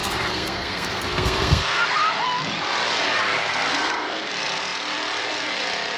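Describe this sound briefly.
A chainsaw engine revving over and over.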